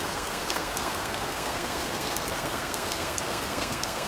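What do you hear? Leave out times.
Steady rain falling, a continuous hiss with scattered drops ticking through it.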